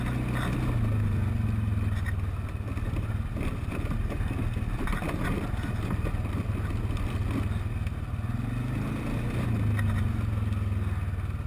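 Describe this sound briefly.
TGB Blade 425 quad's engine running under way over rough ground, rising and easing with the throttle several times, with a few sharp knocks over the bumps.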